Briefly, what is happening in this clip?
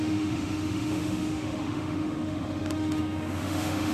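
JCB tracked excavator's diesel engine running steadily as it digs soil, a constant drone with a steady hum.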